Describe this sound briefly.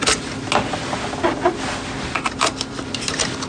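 Hard plastic action-figure parts clicking and knocking as a helmet piece is swapped on a Masters of the Universe Origins Stridor toy horse.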